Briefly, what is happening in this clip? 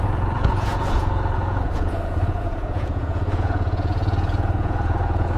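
Small motorcycle engine running steadily, with a few sharp knocks.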